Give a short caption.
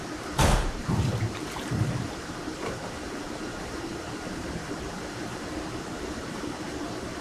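Liquid ladled over a hanging raw duck, splashing and trickling off the skin into a tray below, with small clinks of the steel ladle, over a steady kitchen fan hum.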